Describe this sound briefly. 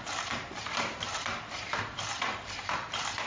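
NAO humanoid robot walking on a wooden tabletop.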